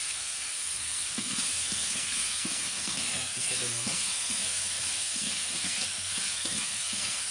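Raw potato wedges with chopped tomato and green chilli sizzling steadily in hot oil in a wok while a metal spatula stirs them through, mixing in turmeric and salt.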